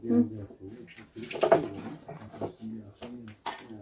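Indistinct, low voices talking in a small room.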